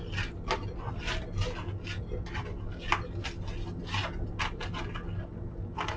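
Gimp trim being pulled through the punched holes of a stiff lamp shade, with the shade rustling and scraping in the hands as a string of short, irregular scratchy rustles.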